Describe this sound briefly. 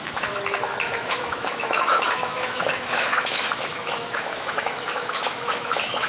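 Golden retriever puppies, about six weeks old, playing and scuffling on grass: a busy run of small rustles, clicks and soft puppy noises, with a few sharper clicks.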